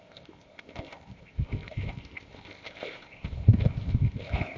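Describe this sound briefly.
Chickens clucking and calling on and off.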